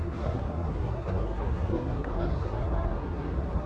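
Steady low rumble of a moving escalator heard while riding it, with faint indistinct voices in the background.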